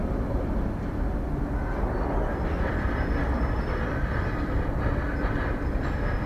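Jet engines of a Boeing 787-8 Dreamliner at low approach thrust, a steady rumble as the airliner flares just before touchdown. A faint high whine joins in about two and a half seconds in.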